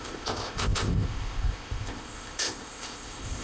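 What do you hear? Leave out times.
Irregular light clicks and knocks of hand-work on the truck's grille, as the grille and its fasteners are handled and fitted.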